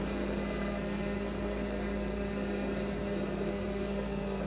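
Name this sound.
kart engine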